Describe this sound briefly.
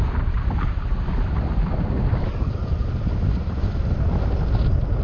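Steady rushing airflow buffeting the microphone, the wind of a paraglider in flight.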